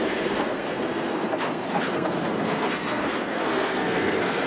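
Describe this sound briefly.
Covered freight wagons rolling slowly past close by, wheels clicking over the rail joints with brief high wheel squeals.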